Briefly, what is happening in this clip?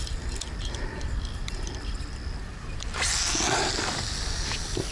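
Wind rumbling on the microphone outdoors on open water.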